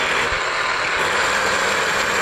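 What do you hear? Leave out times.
Vertical milling machine's end mill cutting an aluminium bar.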